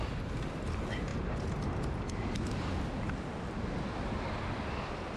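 Boat under way: wind buffeting the microphone over the steady rush of water and the low rumble of the boat's engine.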